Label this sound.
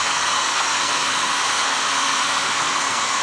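hair dryer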